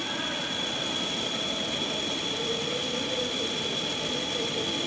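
Metal lathe running with a cutting tool working a large spinning metal disc, with a steady high-pitched whine over the machine noise.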